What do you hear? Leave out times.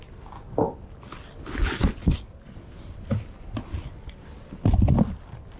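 Rustling and scattered soft knocks of someone settling into a massage chair and putting their legs up on a towel-covered rattan footrest.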